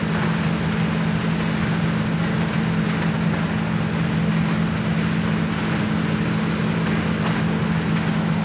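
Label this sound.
road reclaimer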